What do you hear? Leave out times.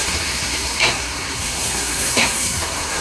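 Small steam tank locomotive moving slowly over the tracks.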